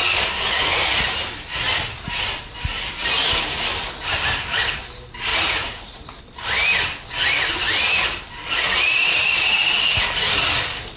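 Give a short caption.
Redcat Racing Sumo RC 1/24-scale monster truck's electric motor and drivetrain whining in repeated short bursts of throttle, the whine rising and falling in pitch, while its Scotch-taped tires slide on a hardwood floor.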